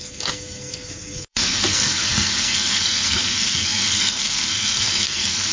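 Chopped cabbage with bacon and garlic sizzling in a frying pan. The sizzle gets louder after a sudden cut about one and a half seconds in, and a single click comes just before the cut.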